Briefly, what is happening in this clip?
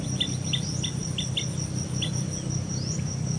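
Insects trilling steadily on one high note.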